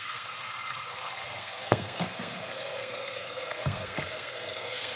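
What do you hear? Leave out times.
Kitchen tap water running into a metal saucepan of rice in a stainless steel sink: a steady splashing rush, with a few short knocks scattered through it.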